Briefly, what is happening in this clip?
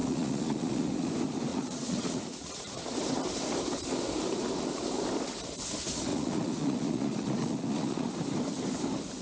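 Snowboard scraping and rumbling over firm groomed snow through a series of linked turns.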